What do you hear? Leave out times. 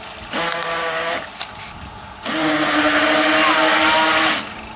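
Radio-controlled speedboat's motor whining at full throttle over the hiss of water spray, in three runs.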